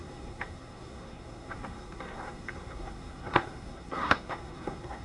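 Sliding paper trimmer cutting cardstock. Light clicks and rustles as the paper is set against the guide, then a sharp click and a short scraping rasp about four seconds in as the cutter head is drawn along its rail.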